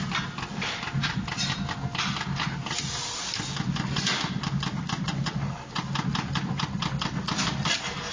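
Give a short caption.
Automatic 12-colour PVC label dispensing machine running: a steady low motor hum under fast, dense clicking of its pneumatic solenoid valves and dispensing heads.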